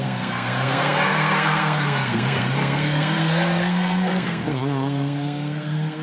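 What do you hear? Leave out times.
Rally car engines running hard at high revs on a closed road stage.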